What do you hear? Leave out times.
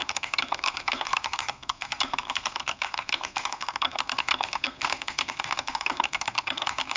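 Fast, continuous typing on a Redragon K641 PRO 65% aluminum-case mechanical keyboard.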